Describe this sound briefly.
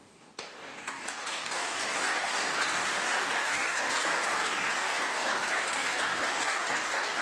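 Audience applauding to greet a choir as it is introduced.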